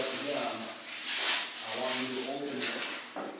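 A man speaking, with a plastic bag crinkling as it is handled, loudest about one and a half seconds in.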